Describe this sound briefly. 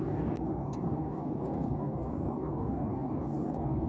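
Steady cabin noise of a Boeing 737 MAX 8-200 in flight, the LEAP-1B engines and rushing air heard at a window seat as a deep, even roar.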